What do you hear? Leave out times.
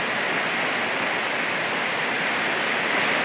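Rain falling steadily, a constant even hiss with no letup.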